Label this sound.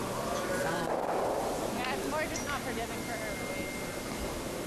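curling stones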